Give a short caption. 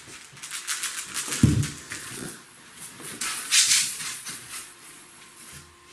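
Bursts of crackly rustling and scratching with quick clicks as Maine Coon kittens scrabble and play on a fabric-covered cat tree.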